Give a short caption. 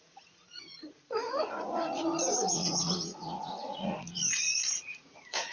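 Cats growling and yowling while they compete over scattered food.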